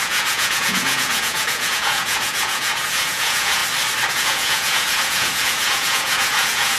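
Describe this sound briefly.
Fine foam sanding block rubbing over cured body filler (Bondo) on a motorcycle gas tank: steady scratchy hand sanding in quick, repeated strokes to feather the filler smooth.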